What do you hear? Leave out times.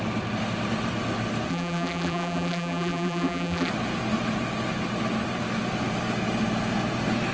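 Engine of a concrete-cutting crew's equipment idling steadily: a constant low hum with a fainter, higher whine over it.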